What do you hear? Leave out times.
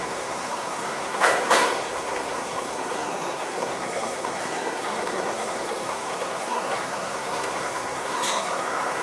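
Steady industrial shop hum with a few held tones, broken by sharp knocks.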